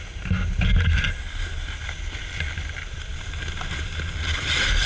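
Snowboard sliding and scraping over snow, with a steady low rumble of wind on an action camera's microphone. A few knocks about a second in, and a loud hissing scrape just before the end.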